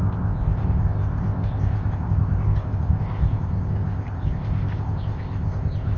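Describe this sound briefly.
Outdoor ambience: wind rumbling on the microphone, with faint bird chirps now and then.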